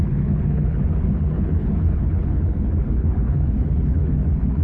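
Loud, steady low rumble on the open deck of a ship under way: wind buffeting the microphone, mixed with the ship's engine and the rush of its wake.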